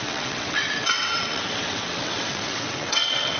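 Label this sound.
steel billets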